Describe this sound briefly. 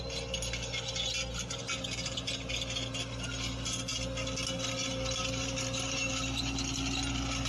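Caterpillar skid steer's diesel engine running with a steady hum as it drives with a grapple load of loose hay, with light metallic rattling and clinking throughout.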